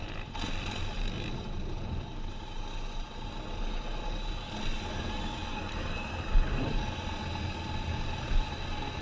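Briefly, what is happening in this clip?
ATV engine running as the quad rides over sand.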